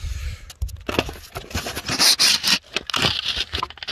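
Handling noise from a phone camera being picked up and repositioned: scraping, rustling and clicks against the microphone, loudest a little past halfway.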